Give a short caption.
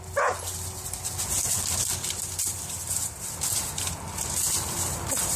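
A Vizsla-Weimaraner cross dog barking up at a cat in a tree.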